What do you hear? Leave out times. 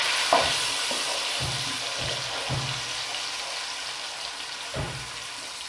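Tomato paste sizzling in hot oil in a metal kadhai, a loud hiss that begins suddenly as the paste hits the oil and slowly dies down as it cooks. A wooden spatula stirs it, knocking against the pan a few times.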